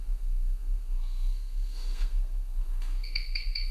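A faint low hum, then from about three seconds in the ticking of a Valjoux 22 chronograph movement picked up and played through a timegrapher's speaker: even, sharp ticks at five a second, the watch's 18,000 beats per hour.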